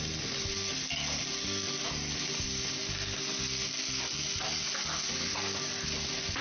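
Bratwursts sizzling on the grate of a Weber charcoal kettle grill over glowing coals, a steady crackling hiss. A few short clicks of metal tongs against the steel tray come as the sausages are lifted off.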